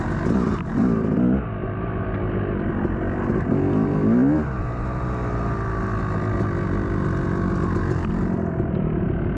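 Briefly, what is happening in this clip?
Dirt bike engine revving up and down while riding, its pitch rising and falling again and again as the throttle opens and closes.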